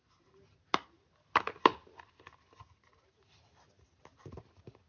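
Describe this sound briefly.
Sharp clicks and taps, about a dozen at irregular intervals, from a black magnetic flip case for an iPhone XR being handled, its cover flipped open and pressed shut.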